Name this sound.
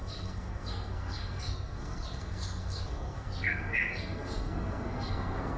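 bird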